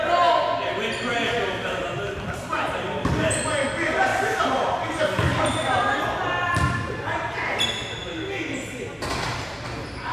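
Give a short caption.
Basketball bouncing on a hardwood gym floor during live play, with indistinct voices of players and people in the gym throughout.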